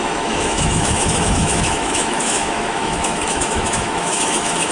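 Small steel mesh strainer shaken over a plate to sift flour: a steady soft rustle with light metal rattling of the strainer.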